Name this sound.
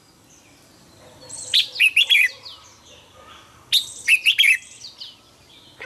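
bulbul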